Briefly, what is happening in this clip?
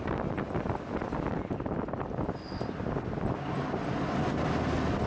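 Army Duck amphibious truck driving on land, heard from an open-sided passenger seat: its engine runs steadily under heavy wind buffeting on the microphone.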